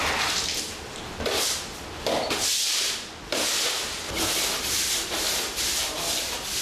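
Stiff scrub brush scrubbing a wet, foamy floor with cleaning agent, a rasping scrape in repeated back-and-forth strokes.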